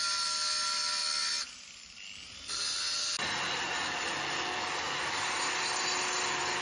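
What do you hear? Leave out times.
Wood being scraped and rasped by hand.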